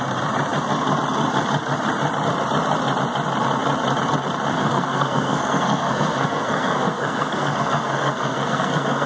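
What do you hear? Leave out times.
Yamaha outboard engine idling steadily in a flush trough, its lower unit churning foamy water. It is pumping a Dawn-and-vinegar mix through its cooling passages to clean out corrosion.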